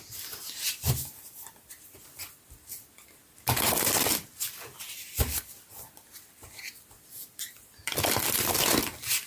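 A deck of tarot cards being shuffled by hand in three short bursts, with soft card handling in between; near the end the cards are set down and spread on a cloth mat.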